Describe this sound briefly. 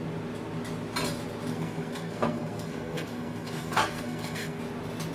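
Steel bench-grinder pedestal stand being shifted across a concrete floor, its base plate giving a few light metallic knocks and clanks over a steady low hum.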